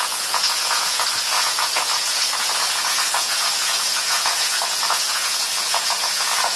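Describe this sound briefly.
Steady rain falling on leafy plants: an even hiss with a dense patter of drops hitting leaves.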